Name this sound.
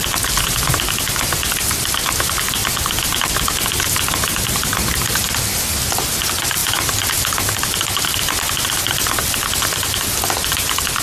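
computer keyboard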